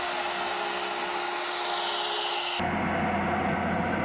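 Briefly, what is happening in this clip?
An Avid CNC router's spindle spinning up.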